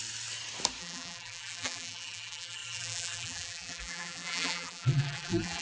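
Tattoo machine running with a steady low hum under a hiss, with a couple of faint ticks. About four and a half seconds in, a short rubbing swish as the skin is wiped with a paper towel, followed by two brief low bumps.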